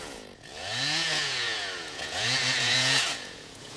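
Chainsaw revving up and back down twice, each rise and fall lasting about a second and a half, as timber is cut.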